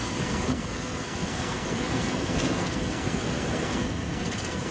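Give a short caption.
Coal train's hopper cars rolling past: a steady, loud rumble of steel wheels on the rails.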